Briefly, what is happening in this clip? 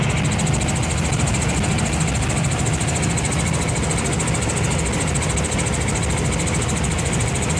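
Helicopter engine and rotor noise heard from inside the cabin in flight: a loud, steady drone.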